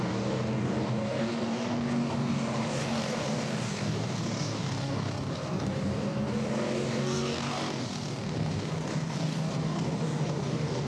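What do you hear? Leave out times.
A pack of classic-bodied dirt-track race cars running at racing speed, a continuous engine drone whose pitch swells and bends several times as cars pass.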